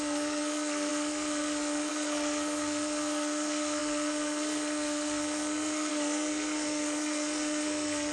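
Vitamix blender motor running steadily on high: a constant whine over a rushing hiss. The tone holds at one pitch, as the strawberry, banana, orange juice and ice smoothie in the jar is already blended smooth.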